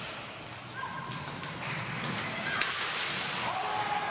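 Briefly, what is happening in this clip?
Inline hockey play in an echoing sports hall: skates rolling on the hard floor under a steady noise, broken by several sharp cracks of sticks striking the puck or each other.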